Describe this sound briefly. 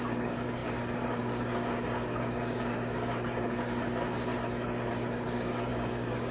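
Water filter in a frog tank running: a steady hum with trickling water.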